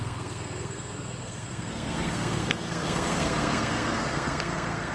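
Steady low hum of a motor vehicle engine, growing stronger about two seconds in, with a single short click a little after halfway.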